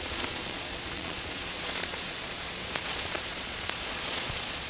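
Steady rain falling: an even hiss with a few sharp drip ticks scattered through it.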